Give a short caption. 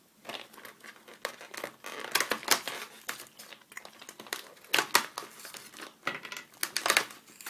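Crinkling and crunching handling noise in irregular bursts, with several louder clusters of rustling and clicks.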